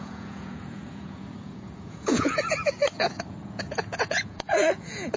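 Young men laughing in short, breathy bursts that start about two seconds in, partly smothered behind a hand, over steady low background noise.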